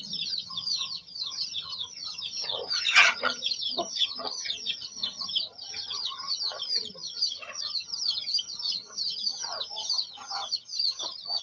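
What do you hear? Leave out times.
Backyard chickens clucking and calling over a constant, dense high-pitched chirping.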